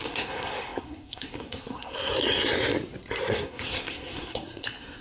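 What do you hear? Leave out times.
A metal fork clinking and scraping against a bowl, with several sharp clinks, and close chewing in between.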